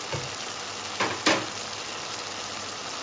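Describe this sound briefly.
Shredded cabbage and meat sizzling in a steel pot with a steady hiss, while a wooden spoon stirs and knocks against the pot several times.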